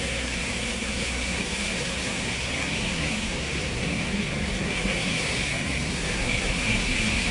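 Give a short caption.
Car engine and road noise heard from inside a moving vehicle, with a steady engine note.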